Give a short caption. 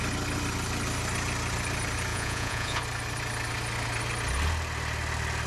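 Kubota V1903 four-cylinder diesel engine of a homemade hydrostatic-drive tractor running steadily as the tractor drives.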